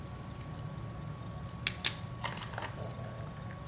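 A few light clicks and taps of hand tools being handled (pliers and a clear plastic screwdriver case), about one and a half seconds in, over a steady low hum.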